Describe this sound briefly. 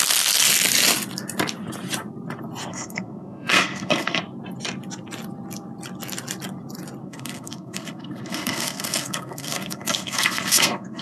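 Plastic wrapping being torn and crumpled off a DVD case.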